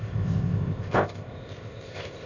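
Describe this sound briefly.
A low rumble that swells and fades, with scattered light clicks and knocks.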